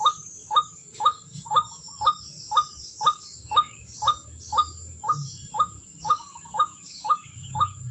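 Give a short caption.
White-breasted waterhen calling.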